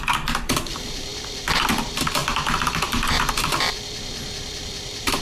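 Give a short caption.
Typing on a computer keyboard.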